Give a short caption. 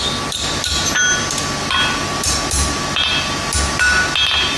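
Blacksmith's hand hammer striking red-hot mild steel on an anvil, with metallic clinks and ringing.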